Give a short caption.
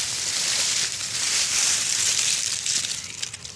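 Leaves and twigs rustling and crackling in uneven surges as someone pushes through dense brush, with a few sharp snaps.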